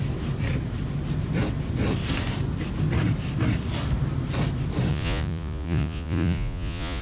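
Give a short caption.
Pencil lead scratching faintly on paper in short, repeated strokes as straight lines are drawn lightly.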